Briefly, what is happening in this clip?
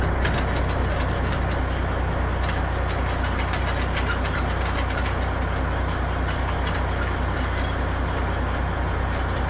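Diesel engine of a semi truck idling, with a run of light clicks and rattles.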